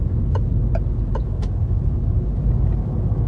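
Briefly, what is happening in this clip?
Cabin sound of a turbocharged Citroën C4 Lounge THP driving: steady engine and road rumble.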